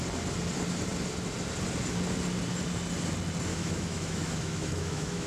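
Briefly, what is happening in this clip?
Race car's GM 5.3-litre LS V8 engine running at speed on track.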